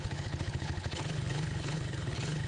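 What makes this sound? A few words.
ATV engine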